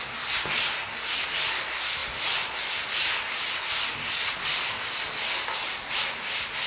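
A body file in a wooden holder rasping in quick, even strokes, about three a second, across a bare steel car bonnet under very light pressure. This is file-finishing to read the panel: the file cuts the high spots and skips the lows, showing up dips and pin dents.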